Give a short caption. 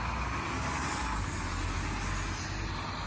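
The Scania N230UD double-decker bus heard from inside, its diesel engine and running gear giving a steady low rumble.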